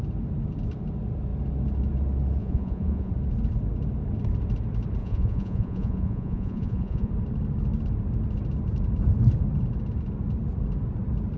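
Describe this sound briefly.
Car driving along a city road: a steady low rumble of engine and tyres, with a few brief louder bumps.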